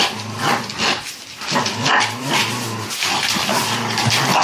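Border collie play-growling while tugging a toy, in long low rumbling stretches broken by a few short sharp barks.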